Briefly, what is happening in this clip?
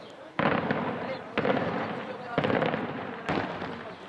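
Daytime aerial fireworks: rapid volleys of firecracker bangs and shell bursts crackling overhead.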